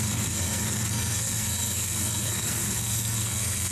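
Norfolk Southern diesel freight locomotives passing close, their engines running with a steady low drone and a faint high whine.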